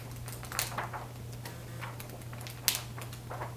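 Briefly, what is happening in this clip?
Pages of a paperback coloring book being turned and handled: scattered short paper flicks and rustles.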